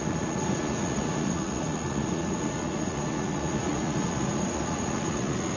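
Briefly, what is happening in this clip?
Steady machinery noise, even and unbroken, with a faint steady high-pitched whine over it.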